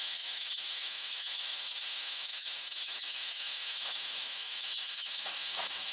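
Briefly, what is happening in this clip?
Air plasma torch on a CNC plasma table hissing loudly as it cuts steel plate.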